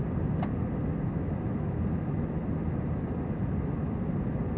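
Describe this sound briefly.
Airbus A320 cabin noise during climb-out after takeoff: the steady rumble of the jet engines and rushing air heard from inside the cabin.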